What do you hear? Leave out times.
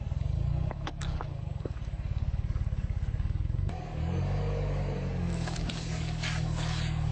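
A car engine running at low speed as its tyre rolls over toothpaste tubes.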